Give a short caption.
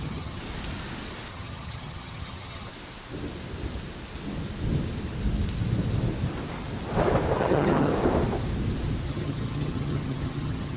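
Thunder rumbling again and again over a steady hiss of rain, the loudest and sharpest peal coming late.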